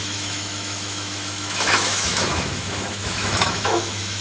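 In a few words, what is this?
packing machine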